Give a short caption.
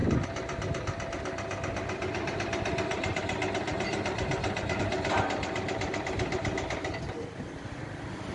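Electric motor and V-belt drive of a plastic washing machine running steadily, turning the agitator in its steel drum with a constant mechanical hum.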